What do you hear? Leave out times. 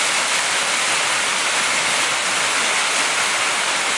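Heavy thunderstorm downpour: dense, steady rain, with water pouring off the roof edges.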